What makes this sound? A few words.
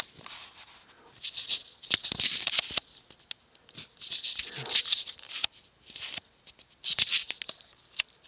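rustling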